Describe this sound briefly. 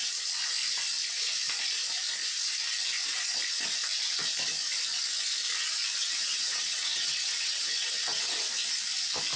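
Whole fish frying in hot oil in a wok: a steady sizzle, with a few faint knocks and scrapes of a utensil against the wok.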